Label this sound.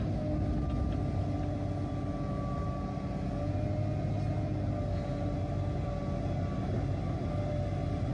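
excavator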